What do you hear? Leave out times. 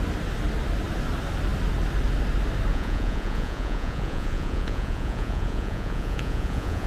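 Steady road traffic noise on a busy city street: a continuous low rumble of passing vehicles.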